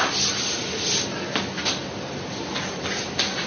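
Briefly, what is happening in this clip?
Chalk writing on a blackboard: faint scratching strokes with a few light taps.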